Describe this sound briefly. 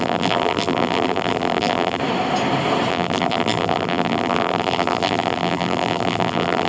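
Container wagons of a freight train rolling past: a steady rumble of steel wheels on rail with scattered clicks over rail joints and a faint wheel squeal on the curve.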